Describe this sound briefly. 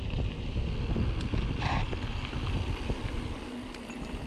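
Mountain bike rolling over a gravel track: tyre crunch and wind rumble on the camera microphone, with small rattles and clicks from the bike.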